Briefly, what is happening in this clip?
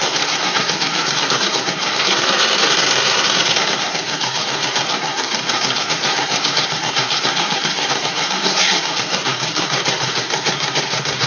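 CNY E900 computerized embroidery machine stitching out a design: a fast, even needle rattle with the hoop carriage shifting.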